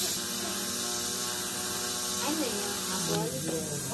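A steady hum made of several held tones, with faint snatches of a voice near the end.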